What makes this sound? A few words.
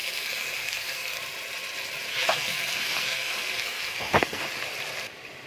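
frying food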